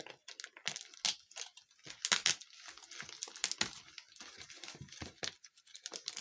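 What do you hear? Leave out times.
Black plastic parcel wrapping and duct tape being cut with a blade and torn open by hand: irregular bursts of tearing and crinkling plastic with quieter rustling between.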